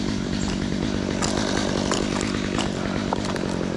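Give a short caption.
Chainsaw idling steadily.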